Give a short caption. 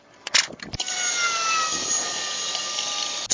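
Impact wrench running in many short bursts on the frame bolts.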